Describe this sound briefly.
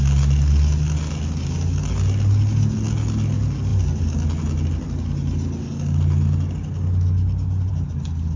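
A turntable spins a canvas with a wet acrylic pour on it, making a low rumble.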